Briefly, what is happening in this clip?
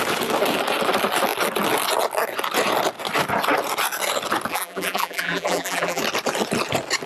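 Latex modelling balloons rubbing and squeaking against each other as a small balloon scrap is twisted, tied on and the balloon sculpture handled: a dense, scratchy rubbing with a few brief pauses.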